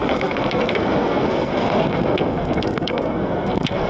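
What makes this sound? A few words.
wind noise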